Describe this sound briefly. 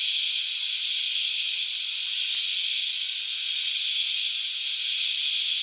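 Dense, unbroken insect chorus: a steady high-pitched hiss that neither starts nor stops.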